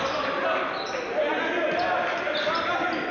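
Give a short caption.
Basketball game in a gym.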